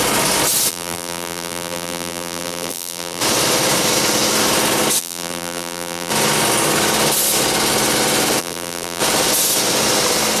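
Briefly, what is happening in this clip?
Robotic carpet-tufting machine with a pneumatic tufting head running, a rapid, dense mechanical chatter as the head punches yarn pile into the backing cloth.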